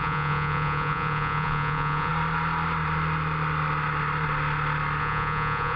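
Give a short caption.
Motorcycle engine running at track speed.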